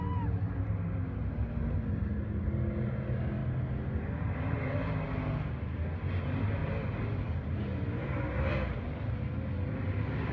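Dirt-track race car engines running loud during hot laps, the pitch rising and falling as the cars circle the oval.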